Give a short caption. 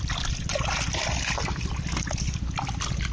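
Muddy water splashing and sloshing as a steel bowl scoops it out of a shallow drained pond and throws it aside, with hands working in wet mud.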